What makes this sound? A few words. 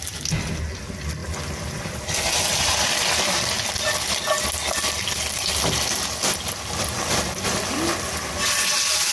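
tadka sizzle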